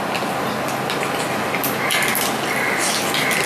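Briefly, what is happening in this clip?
Eating by hand: wet chewing and mouth smacks, with scattered short clicks as fingers mix rice and curry on a steel plate, over a steady hiss.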